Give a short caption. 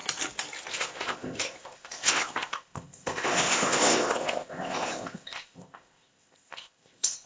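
Packaging being opened by hand: wrapping crinkling and rustling in long crackly bursts.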